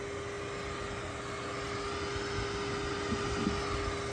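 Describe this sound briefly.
Vacuum running steadily with a constant droning tone, sucking live yellow jackets through a hose into a clear collection jar.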